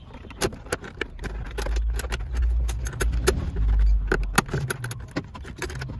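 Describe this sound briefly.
Irregular clicks, taps and rustling of hands handling the front brake hose and cable and snapping them into their guide clip on a Vespa LX scooter's front fork and fender.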